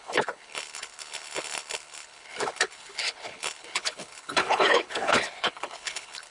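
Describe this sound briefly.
Household objects being handled and set down while tidying a room: irregular clatters and knocks in short clusters, with brief quiet gaps between them.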